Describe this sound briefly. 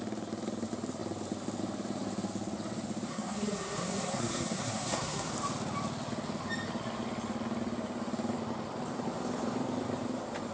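Mixed road traffic climbing a steep hill: truck, pickup and motorcycle engines working uphill in low gear, a steady engine drone. Three louder swells come as vehicles pass close by.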